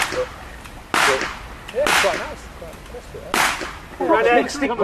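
Four gunshots from a shoulder-fired long gun at uneven intervals over about three and a half seconds, each a sharp crack with a short echoing tail. A man's voice follows near the end.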